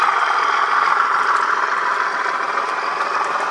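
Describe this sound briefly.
Model train running along the track past the scene, a steady mechanical running noise from the locomotive and rolling wagons.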